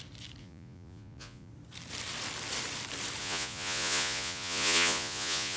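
Shiny plastic gift wrap and tissue paper crinkling and rustling as a package is unwrapped by hand. It starts after a couple of quiet seconds and is loudest near the end.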